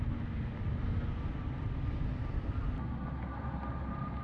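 Wind rumbling over the microphone on an electric bike riding across beach sand, with a faint steady high whine from the e-bike's electric motor.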